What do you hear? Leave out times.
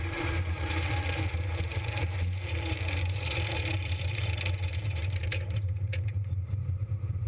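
Combine harvester's corn head running as it gathers standing corn, heard up close from just above the row: a steady, loud mechanical drone with a strong low hum.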